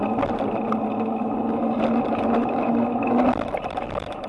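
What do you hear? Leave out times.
Bicycle riding along: a steady rolling hum with frequent rattles and clicks from the handlebar-mounted camera jolting over the road.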